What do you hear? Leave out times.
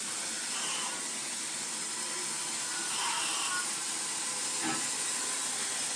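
Steady steam hiss from a Hunslet Austerity 0-6-0 saddle tank locomotive standing in steam, with a few short knocks.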